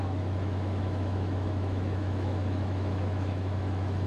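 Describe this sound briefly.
Steady low mechanical drone with an even hiss over it, unchanging throughout: fire engine diesels running their pumps to feed hose streams.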